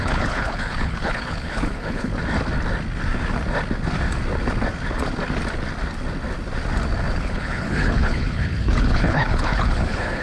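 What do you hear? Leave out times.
Mountain bike descending a wet dirt downhill trail, heard from a GoPro on the rider: wind buffeting the microphone, a low rumble of tyres on the ground and frequent short rattles and knocks from the bike over bumps.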